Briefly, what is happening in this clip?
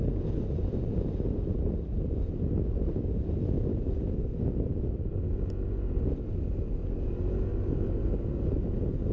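Steady wind rush over a helmet camera's microphone while riding a Yamaha NMAX scooter at road speed, with the scooter's engine and road noise mixed in underneath.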